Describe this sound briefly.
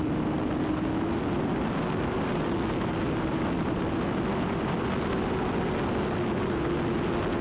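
Suzuki GSX-R motorcycle cruising at a steady speed.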